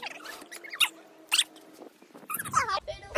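A person's short, high-pitched squealing vocal sounds, several in a row, rising and falling in pitch: a reaction to the burning heat of an extremely hot chili chip.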